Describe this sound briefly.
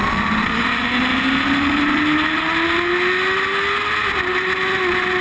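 Sport motorcycle with a carbon slip-on exhaust being ridden hard.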